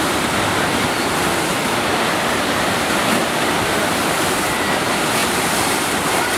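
Steady, loud rushing of water from a FlowRider sheet-wave machine: a thin sheet of pumped water streaming up the ride surface.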